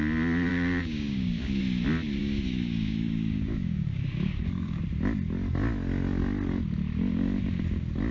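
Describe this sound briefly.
Dirt bike engine revving up and down as it is ridden hard, its pitch rising and falling with throttle and gear changes, heard up close from the rider's helmet.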